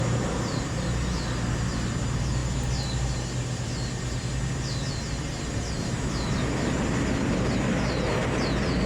鹽寮村, Shoufeng Township - Old seating area
Old seating area, Traffic Sound, Small village
Zoom H2n MS+XY